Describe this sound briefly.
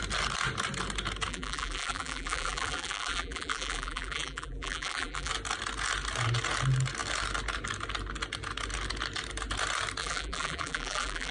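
3x3 Rubik's Cube being turned quickly by hand.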